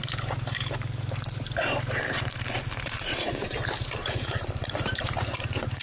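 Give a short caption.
Close-up eating sounds: cooked meat torn apart by hand and chewed, with many wet smacks and crackling clicks of skin and flesh. A steady low hum runs underneath.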